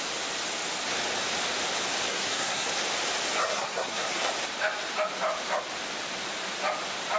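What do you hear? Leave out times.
Heavy rain pouring steadily, with runoff water rushing.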